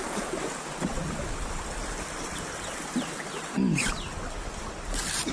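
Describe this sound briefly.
Water rippling and splashing around a plastic kayak's hull as it is paddled through a shallow creek, with paddle strokes and scrapes of overhanging branches.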